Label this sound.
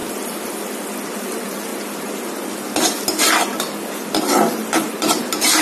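stirring spatula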